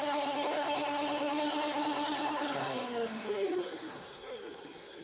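Combination jointer-planer's motor and cutterhead running free with a steady whine, then switched off a little under three seconds in and winding down, the pitch falling as it slows.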